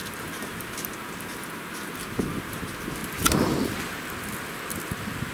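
Wind in a snow storm, with a gust buffeting the microphone as a short low rumble about three seconds in.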